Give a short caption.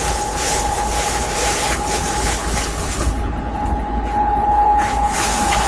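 Old, water-damaged boat headliner fabric being pulled and torn away from the cabin ceiling: rustling and tearing in two long stretches with a few small clicks. A steady high-pitched hum runs underneath.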